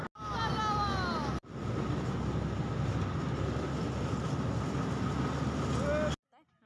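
Steady loud rumble of a small amusement-park train ride running along its rails, broken twice by brief dropouts, with a few short gliding squeals about half a second in. It cuts off abruptly near the end, giving way to quiet speech.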